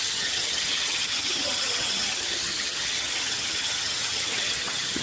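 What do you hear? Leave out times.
Lemon pieces and dried red chillies frying in hot oil in a metal pan, a steady high sizzle.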